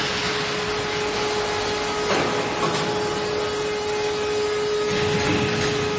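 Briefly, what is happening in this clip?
Steady foundry melt-shop noise during a molten-metal pour from a crane-hung ladle: a loud, even rush with a constant steady tone running through it.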